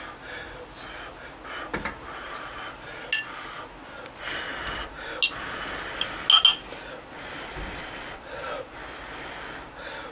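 Close-up eating sounds of ramen noodles being slurped and chewed, with several sharp clicks of chopsticks against the bowl, the loudest a pair about six and a half seconds in.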